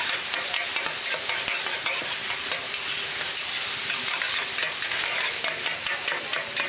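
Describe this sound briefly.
Cubed radish cake frying in oil on a large flat wok: a continuous sizzle with repeated scraping and clinking of two metal spatulas against the pan as the cubes are tossed.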